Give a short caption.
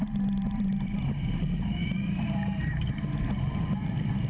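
Harley-Davidson V-twin motorcycle engine running steadily at cruising speed, heard from a camera mounted on the bike, mixed with wind and road noise.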